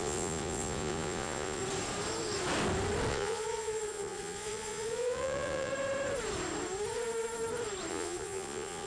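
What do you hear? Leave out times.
Emax Nighthawk 250 racing quadcopter's brushless motors and propellers whining in flight, the pitch rising and falling as the throttle changes. A few gusts of wind rush across the onboard microphone.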